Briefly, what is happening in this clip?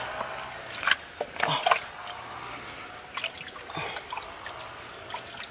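Muddy water and wet mud squelching and splashing in short, irregular bursts as a hand gropes in a flooded hole for catfish.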